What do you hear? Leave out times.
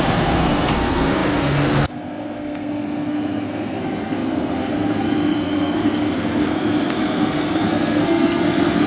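Claas Lexion combine harvester running steadily.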